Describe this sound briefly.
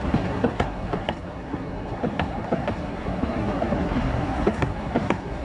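Metre-gauge heritage railway passenger carriages rolling slowly past close by.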